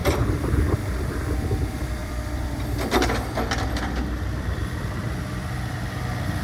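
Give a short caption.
Takeuchi midi excavator's diesel engine running steadily while the boom, arm and bucket are worked and the upper structure swings, with sharp clanks and knocks now and then.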